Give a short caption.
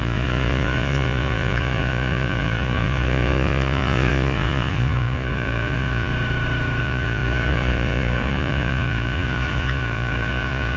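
2019 Suzuki KingQuad 750 ATV's single-cylinder engine running under way, its note falling and climbing again a few times as the throttle is eased and reapplied.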